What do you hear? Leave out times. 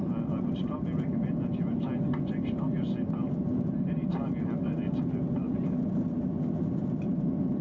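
Steady cabin noise of a Boeing 767-300ER airliner in cruise, the hum of engines and airflow heard from inside the passenger cabin.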